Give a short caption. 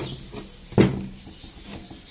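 Plastic bottles handled and set down on a tabletop: a soft rustle.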